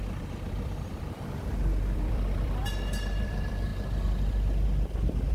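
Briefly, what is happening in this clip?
Tourist tram running through city streets: a steady low rumble of the ride.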